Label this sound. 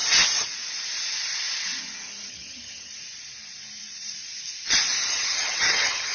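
plasma cutter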